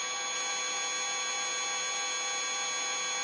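Eurocopter EC135 twin-turbine helicopter in cruise on approach, a steady whine of many fixed tones from its turbines and main gearbox, heard through the cockpit audio feed.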